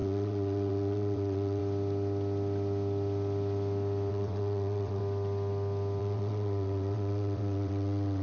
stolzembourg, SEO, hydroelectric powerplant, transformator
Inside an upper tunnel of the SEO hydroelectric powerplant. The sound of a power transformator.
Stolzemburg, SEO, Wasserkraftwerk, Transformator
In einem höher gelegenen Tunnel des SEO-Wasserkraftwerks.
Stolzembourg, SEO, usine hydroélectrique, transformateur
À l’intérieur du tunnel supérieur de l’usine hydroélectrique SEO. Le bruit d’un transformateur électrique.
Luxembourg, 18 September 2011